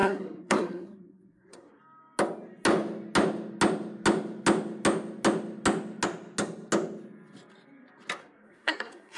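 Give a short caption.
Hammer striking a small pin punch to drive the shank of a drilled-off plain aluminum rivet out of a Cessna 210B aileron balance weight. Two blows.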